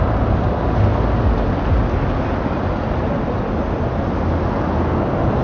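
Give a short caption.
Heavy lorries' diesel engines running as they pull slowly past in a queue, a steady deep rumble.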